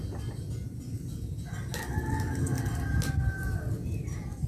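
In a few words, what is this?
rooster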